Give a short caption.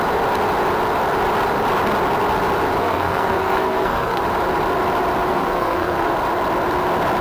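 Car engine and road noise heard inside the cabin while cruising on a highway.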